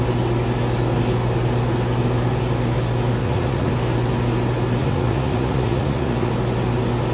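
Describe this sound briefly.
Microwave oven running, a steady low electrical hum as the turntable turns.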